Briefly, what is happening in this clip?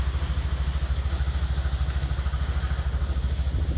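Motorcycle engine of a tricycle running steadily under way.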